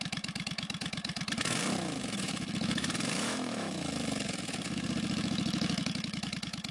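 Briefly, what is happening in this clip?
Suzuki Intruder 1400's V-twin running through Cobra drag pipes with baffles, revved several times, the pitch climbing and falling back with each blip, between stretches of idle.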